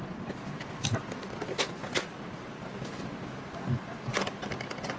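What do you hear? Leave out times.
Irregular sharp clicks and taps of hard plastic parts and a screwdriver as a projector's bottom cover is lifted off and its screws are worked loose.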